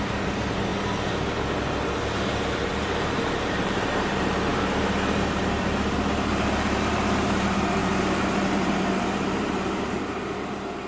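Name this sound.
motor grader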